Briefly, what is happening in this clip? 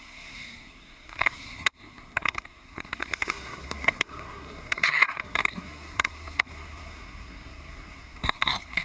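Wind buffeting the microphone of a camera mounted on a moving motor scooter, in irregular gusts, with the scooter's engine running underneath.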